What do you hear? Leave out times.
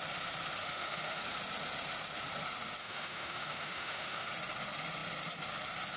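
Tractor diesel engines running steadily at low revs.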